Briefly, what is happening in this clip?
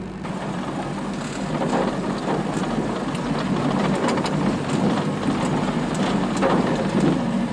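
Car driving slowly on a gravel road, heard from inside the cabin.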